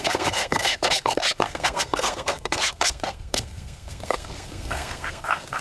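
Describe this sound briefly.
Yogurt-and-spice tandoori marinade being stirred in a container.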